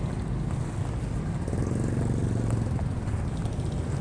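Steady roadside traffic rumble, with a small motorcycle engine passing close and louder for about a second near the middle, its rapid firing pulses plain.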